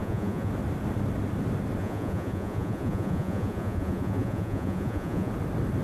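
Motorcycle cruising at highway speed: a steady rush of wind noise over the microphone mixed with the engine running.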